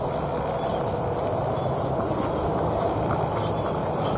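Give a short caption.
Crickets trilling steadily in a high, continuous chorus.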